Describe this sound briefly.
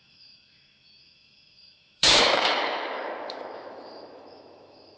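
A single rifle shot, very loud and sudden.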